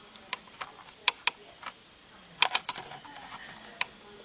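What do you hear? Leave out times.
Irregular light clicks and taps, about a dozen, scattered unevenly, over a faint steady hum.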